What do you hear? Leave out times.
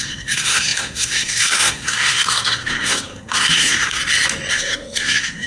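Origami paper rustling and crinkling as it is folded and creased by hand, in irregular bursts with a few sharp snaps as creases are pressed.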